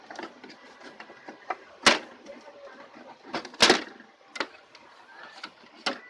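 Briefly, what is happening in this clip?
Irregular plastic clicks and knocks of an HP Deskjet GT 5810 inkjet printer's casing and scanner unit being handled as the scanner unit is lifted off, with a few louder knocks among them.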